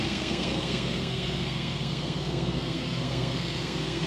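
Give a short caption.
Front-wheel-drive dirt-track race cars' engines running at speed around the oval, a continuous mixed drone whose pitch rises and falls as the cars pass.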